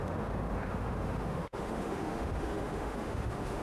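Steady outdoor background noise with wind on the microphone, dropping out for an instant near the middle.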